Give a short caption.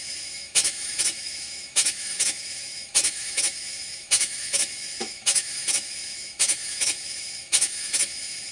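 Model steam engines running, each exhaust beat a sharp puff of hiss.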